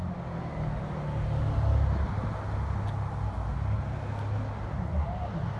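Low, uneven outdoor rumble, loudest about one and a half seconds in.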